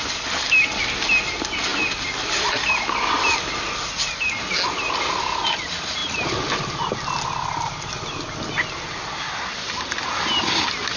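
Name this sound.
bird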